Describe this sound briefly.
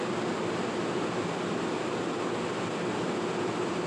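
Steady, loud rushing noise with an even hum underneath from a standing NJ Transit bilevel train at the platform, its onboard equipment running while the train waits.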